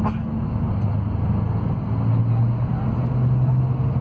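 Scania DC13 inline-six diesel of a Scania K400IB coach, heard from inside the passenger cabin while the bus is under way: a steady low drone with road noise, its hum growing stronger about two seconds in. A short click sounds just after the start.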